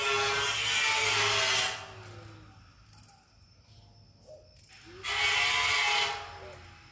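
Electric power tool motor running with a high whine and winding down about one and a half seconds in, then switched on again for about a second, its pitch rising as it spins up and falling as it stops.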